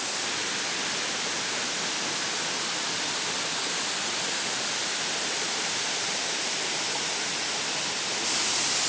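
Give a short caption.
Waterfall rushing.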